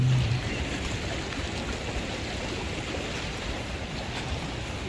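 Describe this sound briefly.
Steady rushing of a river swollen with floodwater, running fast below a footbridge.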